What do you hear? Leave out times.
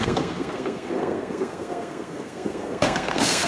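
Riot-police gunfire.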